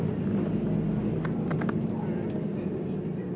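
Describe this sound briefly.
Bus engine and cabin noise from inside a moving bus.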